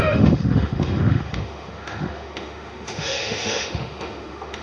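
Milking machine at work while its teat cups are fitted to a cow: low rumbling, a hiss of air about three seconds in, and light scattered clicks. A calf's bleat trails off just as it begins.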